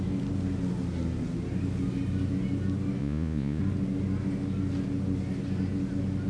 Poznan, Jana III Sobieskiego housing estate - lawnmower action
a soccer field has its grass trimmed. man riding a tractor lawnmower back and forth. kids playing in a nearby kindergarten. (sony d50)
Poznań, Poland